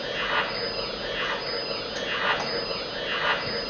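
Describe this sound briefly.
The vOICe image-to-sound software sonifying a photo of a forested mountain valley.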